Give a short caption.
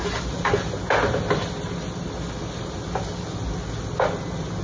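Spatula clinking and scraping in a frying pan at irregular intervals as onion and garlic are stirred, over a faint steady sizzle of frying.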